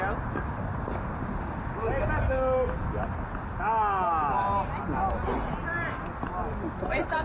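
Players' voices calling out across a softball field during a play: a few short shouts, a longer falling call about three and a half seconds in, and more voices near the end.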